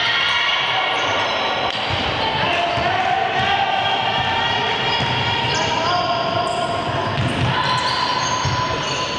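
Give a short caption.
Basketball being dribbled and bounced on a wooden court in a large sports hall, with players' shoes squeaking as they run and cut, and players calling out.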